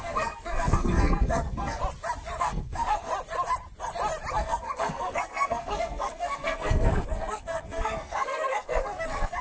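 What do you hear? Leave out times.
Several dogs barking over one another without a pause, holding a wild cat at bay.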